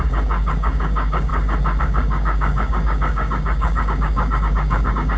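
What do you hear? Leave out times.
Model Ivatt 2MT steam locomotive's DCC sound decoder playing recorded steam exhaust beats through its small speaker as the model runs on a rolling road.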